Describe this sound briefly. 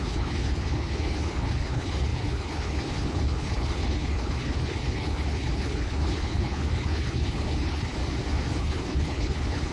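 Steady low background rumble with a faint hum, with no distinct events.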